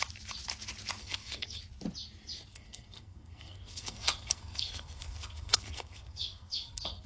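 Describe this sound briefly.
Small irregular clicks, taps and light scrapes of a screwdriver and small metal parts being worked inside a Ford 2N tractor's front-mount distributor housing as the old points and condenser come out.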